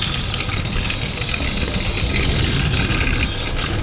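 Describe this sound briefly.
Battery-powered Plarail C12 steam locomotive toy running around plastic track: a steady small-motor whir with its wheels rattling on the rails.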